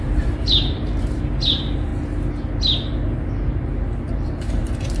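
A small bird chirping: three short high chirps, each falling in pitch, in the first three seconds, over a steady low hum.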